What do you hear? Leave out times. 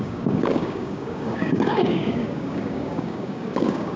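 Tennis rally on a grass court.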